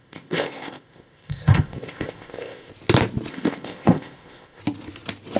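Cardboard shipping box being opened by hand: a series of irregular tearing and crinkling sounds, with a dull knock about one and a half seconds in and the loudest rips around the middle.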